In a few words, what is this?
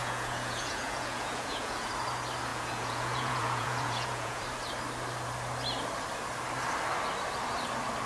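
bird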